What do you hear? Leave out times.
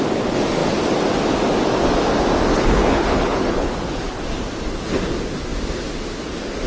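Rough sea surf.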